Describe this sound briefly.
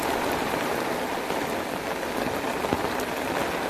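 Heavy rain pouring down steadily.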